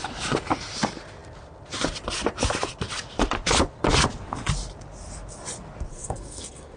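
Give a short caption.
Filter paper being folded and creased by hand and pressed into a plastic funnel: irregular paper crinkling and rustling with a few sharp clicks.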